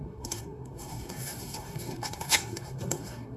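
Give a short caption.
Fingers rubbing and pressing blue painter's tape onto a stainless tumbler, with a few short crinkles and clicks of tape handling.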